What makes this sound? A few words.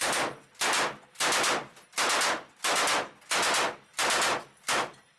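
machine gun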